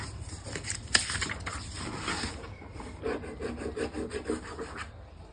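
Soft rubbing and scraping handling sounds, with one sharp click about a second in.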